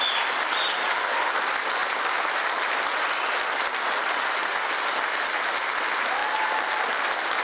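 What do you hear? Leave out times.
Large indoor audience applauding steadily.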